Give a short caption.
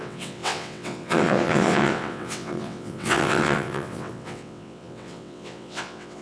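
Wooden box on small swivel casters rolling across concrete.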